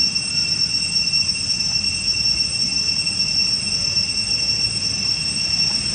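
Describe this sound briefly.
Insects buzzing steadily in high, unbroken tones at several pitches at once, over a low steady rumble.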